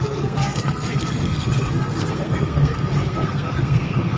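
Engines idling with a steady low rumble and a faint steady whine above it, with voices in the background.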